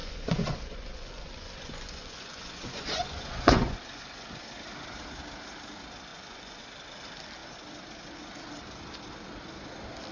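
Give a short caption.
2020 LDV Deliver 9's 2.0-litre turbodiesel engine idling, heard first from inside the cab with a deep rumble, with a few knocks.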